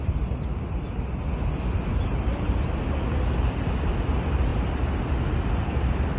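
Wind buffeting a phone's microphone: a steady, gusting low noise with a fainter hiss above it.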